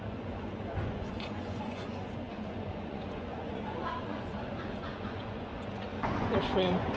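Steady street background noise with people's voices mixed in, and a voice speaking up near the end.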